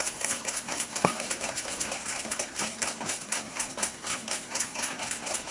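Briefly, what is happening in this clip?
Chelsea ship's bell clock movement running, a fast, even ticking, with a few louder clicks.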